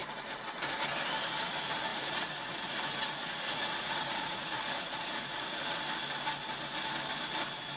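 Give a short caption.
Electric food processor running, chopping garlic cloves.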